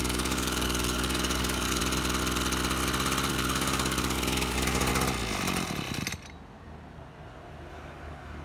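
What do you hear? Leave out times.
Small two-stroke engine of a Maruyama 230 brush cutter idling.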